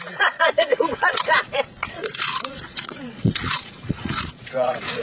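People talking in the background in stretches of speech that stop and start.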